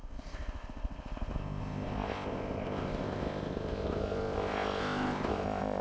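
Husqvarna 701 single-cylinder engine with a Remus exhaust, accelerating hard from a standstill on a 0-100 km/h launch. The revs build slowly at first and then climb steadily; a brief drop about five seconds in sounds like an upshift, after which the pitch climbs again. The launch is a poor one, not getting away well.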